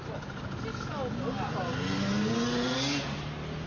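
Motocross bike engines revving hard, several at once; one rises steadily in pitch for about two seconds, then drops back to a steadier drone.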